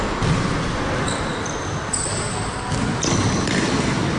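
A basketball bouncing on a sports-hall court floor, with irregular thumps and several short high-pitched sneaker squeaks, in the echo of a large gym.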